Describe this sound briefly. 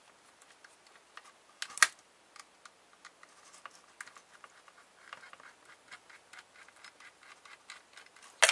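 Scattered clicks and light metallic rattles of a small screwdriver working screws out of a laptop optical drive's mounting bracket, with loose screws and the drive's metal casing being handled.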